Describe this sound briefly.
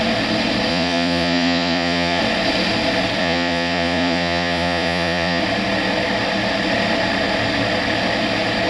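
Ultralight aircraft's propeller engine running steadily in flight, mixed with wind rushing over the externally mounted camera.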